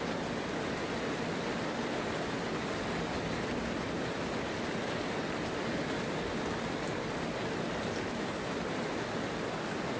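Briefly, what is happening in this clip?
Heavy rain falling steadily: an even hiss with a few sharper drop hits.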